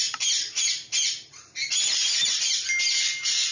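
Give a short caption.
A colony of Indian ringneck parakeets screeching: many harsh, high calls overlapping almost without a break, with a few short pauses.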